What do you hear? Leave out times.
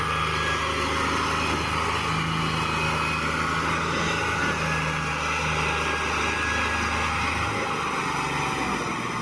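Fiat 480 tractor's three-cylinder diesel engine running steadily under load while hauling a heavily loaded sugarcane trolley.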